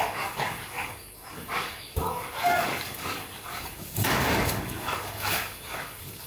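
Two Rottweilers playing, with scuffling knocks and a few brief whines, and one loud thump about four seconds in.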